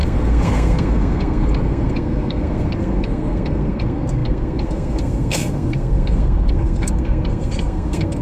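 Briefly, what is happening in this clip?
Steady engine and road noise heard inside a moving car's cabin.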